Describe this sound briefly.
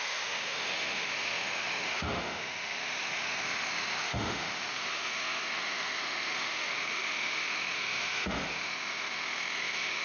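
DeWalt angle grinder running steadily while cutting through steel rebar.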